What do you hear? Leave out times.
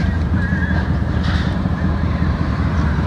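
Kawasaki H1 500 three-cylinder two-stroke engine idling steadily through aftermarket Power Pipes expansion-chamber exhausts.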